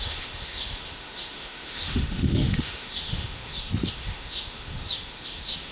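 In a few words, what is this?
bird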